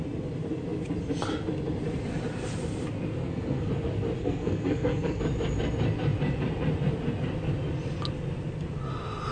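CSX intermodal freight train rolling past, heard from inside a vehicle's cab: a steady rumble of container well cars on the rails, with a run of rapid, evenly spaced wheel clicks over rail joints midway.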